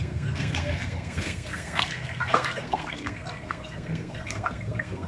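Hooked catfish thrashing at the pond surface, making irregular small splashes and sloshing, with a couple of stronger splashes around the middle.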